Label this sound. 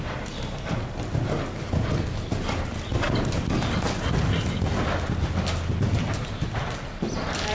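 horse hoofbeats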